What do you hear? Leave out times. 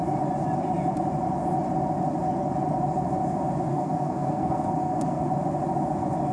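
Steady cabin noise of a jet airliner in cruise: the even drone of the engines and airflow, with a steady hum on top and no change in level.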